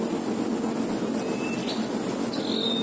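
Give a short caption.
Tropical stream-bank ambience: a steady high insect drone, crickets or cicadas.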